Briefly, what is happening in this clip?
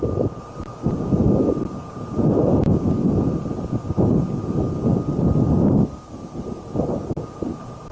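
A car driving on a rough gravel road, heard from inside.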